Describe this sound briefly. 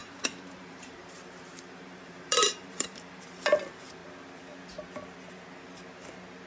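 Metal paint cans, lids and a plastic mixing cup clinking and knocking as they are handled while paint is mixed.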